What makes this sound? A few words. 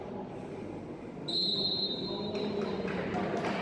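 buzzer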